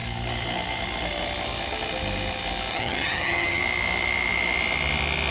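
Cordless power drill boring a pilot hole into a broken bolt in a sway bar bracket. The motor runs steadily, rises in pitch to a steady high whine about halfway through, then winds down and stops near the end.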